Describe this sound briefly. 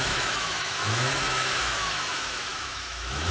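Audi A4 engine idling through its twin exhaust tips.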